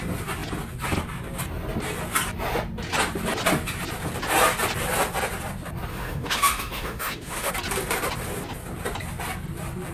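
Inflated latex modelling balloons squeaking and rubbing against each other as they are twisted and locked together, in irregular bursts with the loudest squeaks about four and a half and six and a half seconds in.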